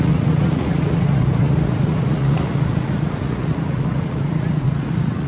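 Engine running steadily with a low hum over a faint hiss, easing off slightly in loudness.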